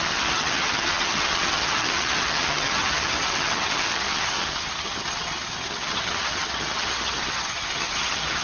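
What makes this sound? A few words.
rain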